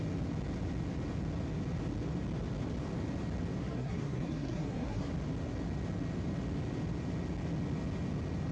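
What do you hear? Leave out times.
Helicopter in flight heard from inside the cabin: a steady, loud drone of rotor and engine, with a faint steady whine above it.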